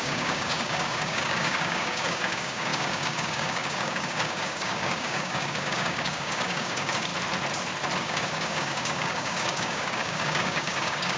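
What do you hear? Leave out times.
Steady rain falling and splashing, an even dense hiss with no breaks.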